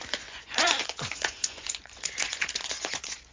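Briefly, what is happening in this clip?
Plastic wrapper of a chocolate package crinkling in many quick irregular crackles as it is handled and pulled at, not yet coming open.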